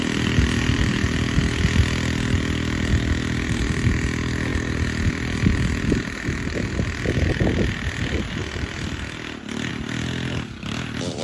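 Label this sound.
string trimmer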